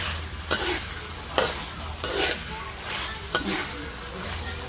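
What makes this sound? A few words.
stir-frying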